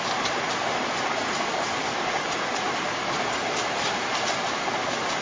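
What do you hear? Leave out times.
Chinese ink brush dabbing and scratching on absorbent rice paper, making many small irregular ticks over a steady hiss.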